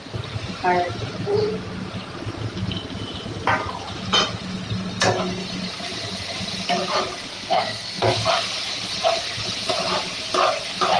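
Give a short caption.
Onions and green chillies sizzling in oil in a nonstick kadai while a steel spatula stirs and scrapes through them, with repeated sharp knocks of the spatula against the pan.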